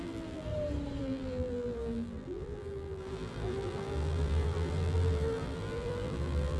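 Diesel engine and driveline of a 2001 MAN 12.220 bus, heard from inside the passenger cabin while driving. Its whine falls in pitch for about three seconds, jumps up suddenly, then climbs slowly as the bus pulls on, over a deep rumble that grows louder in the second half.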